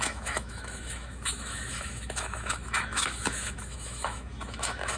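Light paper and card handling: scattered soft rustles and small clicks, with a couple of sharper ticks about three and four seconds in.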